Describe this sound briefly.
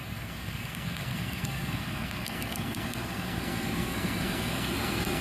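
Diesel cane locomotive running as it hauls a train of loaded cane bins, a steady low rumble that grows louder as it approaches.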